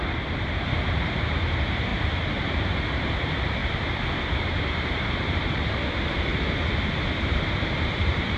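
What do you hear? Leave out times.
Steady rushing of flowing water from a nearby waterfall or stream cascade, an even, unbroken roar.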